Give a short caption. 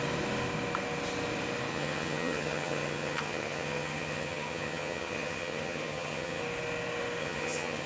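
Steady machine hum with a few fixed tones.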